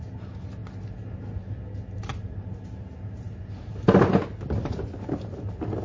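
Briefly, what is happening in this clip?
Foil-wrapped chocolates and plastic storage bins being handled.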